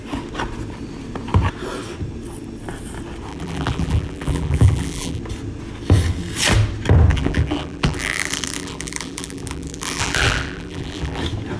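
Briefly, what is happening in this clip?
Hard plastic clamshell blister pack and its cardboard backing being pried and torn apart by hand.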